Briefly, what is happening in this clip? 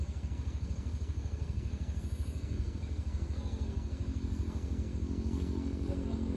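Vehicle engine running over a steady low hum.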